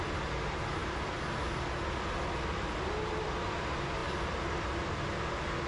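Steady low rumble of a ship's machinery on deck, even and unbroken throughout.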